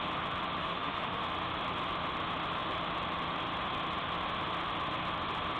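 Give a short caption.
Moto Guzzi California's V-twin engine running at a steady cruising speed, heard from a bike-mounted camera under a loud, even rush of wind and road noise.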